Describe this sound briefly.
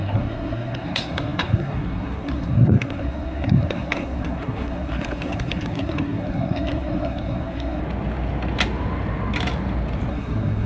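DeWalt D25144K SDS-plus rotary hammer drilling into a concrete block with a 13 mm bit.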